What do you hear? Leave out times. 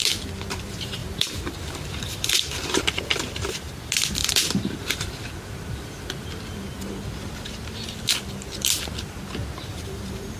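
Dry branches and twigs being snapped and broken by hand.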